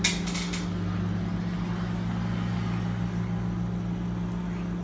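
A steady low electrical hum from an appliance in the room, with a brief clink of a metal fork being set down about half a second in.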